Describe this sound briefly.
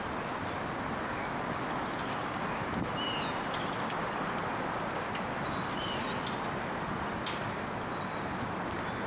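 Outdoor background noise, steady throughout, with scattered short bird chirps and a few sharp clicks.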